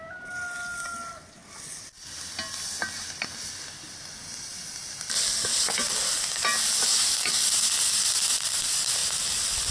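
A rooster crows briefly at the start. About five and a half seconds in, diced onion sizzles loudly in a hot black wok over a campfire while a wooden spatula stirs it with small clicks and scrapes. The sizzle cuts off sharply near the end.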